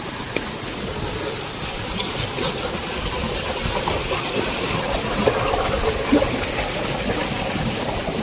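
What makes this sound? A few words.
running water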